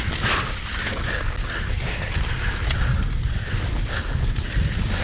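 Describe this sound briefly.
A mountain bike descending a dirt singletrack: steady wind rumble on the camera microphone over the crunch of knobby tyres on dirt and a constant patter of clicks and rattles from the bike.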